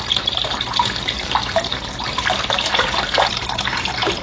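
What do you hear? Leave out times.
Water pouring from a plastic bottle into the water chamber of a Mediflow waterbase pillow, faint.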